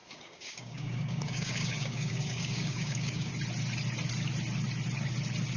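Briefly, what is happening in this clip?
Washing machine washing.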